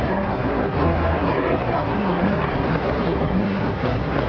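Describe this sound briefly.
Wind rushing over the camera's microphone during parachute canopy flight: a steady, loud rush with a gusty low rumble.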